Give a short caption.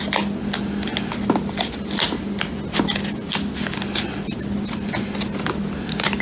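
Hands handling a bundle of automotive wiring and blue masking tape.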